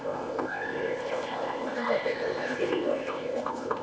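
People talking indistinctly in the background, a steady murmur of voices with no clear words.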